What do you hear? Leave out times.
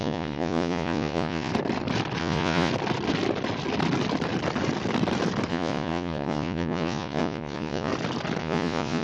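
Steady wind noise buffeting the microphone, an even rush with no clear engine note.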